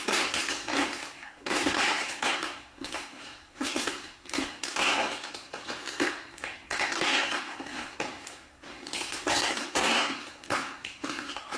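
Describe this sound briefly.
Model toy train houses cracking, snapping and crunching to pieces under the soles of rubber thermo boots, in repeated stomps and grinding steps.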